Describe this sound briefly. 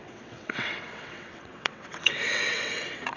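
A few soft breathy sounds, like breaths or sighs close to the microphone, with several light clicks in between.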